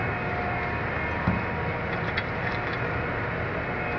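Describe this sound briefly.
Diesel engine and hydraulics of a grapple demolition excavator running steadily.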